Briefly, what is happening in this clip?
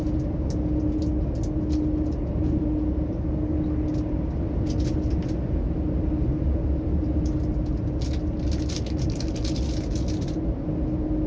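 Heavy truck cruising on a wet highway, heard from inside the cab: a steady drone of diesel engine and tyres with a constant hum and deep rumble.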